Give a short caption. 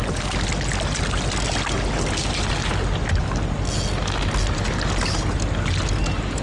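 Slightly choppy water lapping against a small boat's hull, with wind buffeting the microphone as a steady low rumble. Scattered light clicks and splashes sound over it.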